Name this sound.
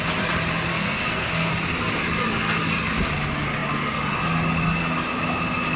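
machine hum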